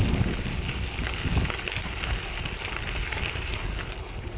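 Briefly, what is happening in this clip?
Bicycle tyres crunching and crackling over a loose gravel road, with wind buffeting the microphone.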